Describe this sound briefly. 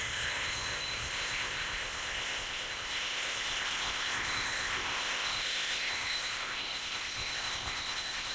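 Electric DataVac-type air duster blowing water and brake cleaner off freshly washed PC components to dry them: a steady rush of air with a constant high motor whine, dipping briefly a few times as the nozzle moves.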